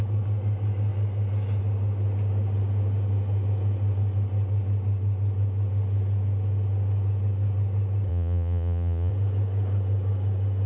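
Interior drone of a moving vehicle: its engine and running gear make a loud, steady low hum that wavers slightly.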